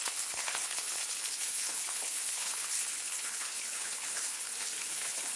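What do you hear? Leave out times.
Chopped garlic, ginger and green chillies frying in hot coconut oil in an aluminium kadai, a steady sizzle, stirred with a spatula.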